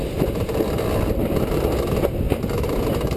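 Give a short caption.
Steady rush of wind buffeting the microphone and water running along the hull of a sailing yacht under way.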